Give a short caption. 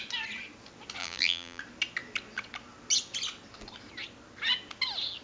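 White budgerigar chattering: a rapid, uneven run of short chirps, clicks and quick rising and falling whistles.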